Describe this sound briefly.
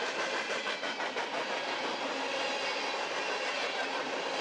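Coal train's hopper cars rolling past close by: steel wheels clattering over the rail joints in a steady, unbroken clickety-clack.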